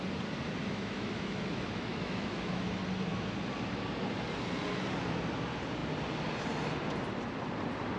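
Steady outdoor background noise: a low rumble with a hiss over it and no distinct events.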